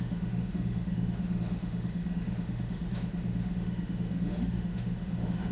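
A steady low hum with a slow throb about twice a second. Over it come a couple of light clicks as the metal gooseneck arms of a microphone and phone stand are bent and adjusted by hand.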